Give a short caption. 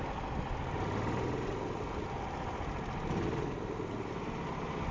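A 270 cc four-stroke kart engine running under load, its note rising and falling with throttle through the corners and dipping briefly a few times as the driver lifts off.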